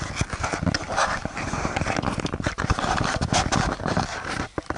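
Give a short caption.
Dense scraping and crackling close to the microphone.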